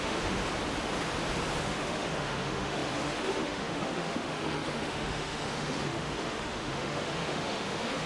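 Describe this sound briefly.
Steady rush of surf and wind, with the faint low hum of a Suzuki outboard motor running underneath; the hum comes and goes.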